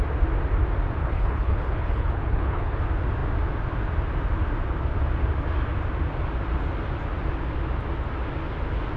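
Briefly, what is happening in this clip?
Four-engine Airbus A340-600 jet airliner's engines at takeoff power: a deep rumble with a thin high whine, slowly fading as the aircraft moves away.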